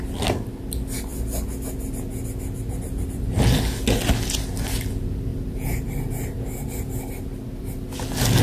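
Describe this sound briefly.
Pencil scratching lightly on the paper of a spiral sketchbook.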